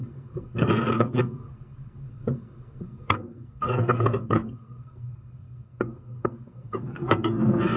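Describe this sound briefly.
Ratchet chain binder being cranked to tighten a tie-down chain: four ratcheting strokes, each a quick clatter of pawl clicks, with a few single sharp clicks between.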